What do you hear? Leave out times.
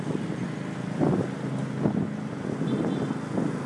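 Wind buffeting the microphone of a camera carried on a moving motorcycle taxi, mixed with the motorcycle's running and road traffic.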